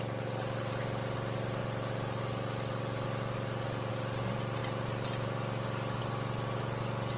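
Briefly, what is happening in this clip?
Small engine-driven water pump running steadily at one constant speed, pushing flush water through a hose down a hand-turned well-drilling pipe.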